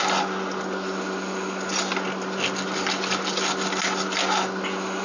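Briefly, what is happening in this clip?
A knife and fork clicking and scraping on a plate while slicing rolled meat, in scattered sharp ticks, over a steady low hum.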